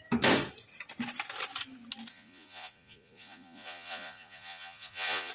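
A metal spoon strikes the rim of a glass mixing bowl once with a short ringing clink, followed by faint, scattered rustling and crinkling of handled kitchen items.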